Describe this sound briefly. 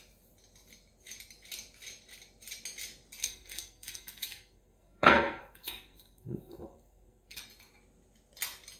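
Screwdriver working the small cylinder-head screws out of a Novarossi Bonito nitro engine: a run of light metallic ticks and clinks.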